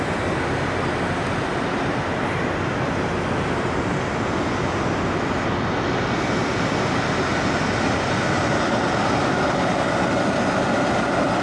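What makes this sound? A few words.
semi truck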